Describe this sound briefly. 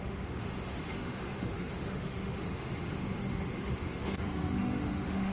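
Steady air-conditioning hum inside a Boeing 777-300ER cabin at the gate during boarding.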